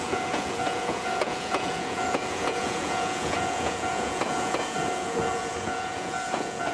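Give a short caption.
Izukyu 8000-series electric train running through a level crossing, its wheels clicking over the rail joints.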